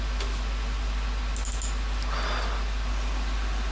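A quick cluster of computer mouse clicks about one and a half seconds in, over a steady low hum.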